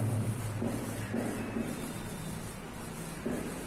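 Dry-erase marker writing on a whiteboard: a series of short, faint scratching strokes as words are written out.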